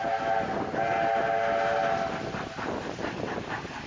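Steam whistle of NSW C36 class locomotive 3642, a chord of several tones, sounded as a short blast and then a longer one of about a second, as a warning on approach to a level crossing.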